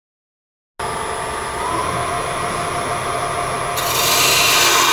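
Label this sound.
wood lathe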